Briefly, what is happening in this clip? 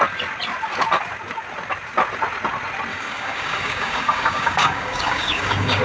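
Scattered light clicks and rustles of heavy rubber being handled and smoothed at a tyre-repair patch press.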